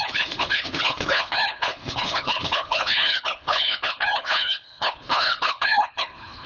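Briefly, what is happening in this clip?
Chickens clucking and squawking with roosters crowing again and again, the flock stirred up as birds are caught in the pen.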